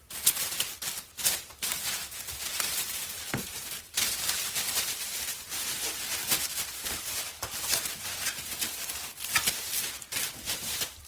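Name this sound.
plastic wrap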